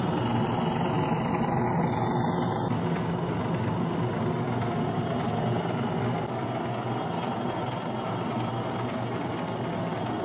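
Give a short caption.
A small DC electric motor belt-driving a car alternator, both running at steady speed with a constant mechanical hum.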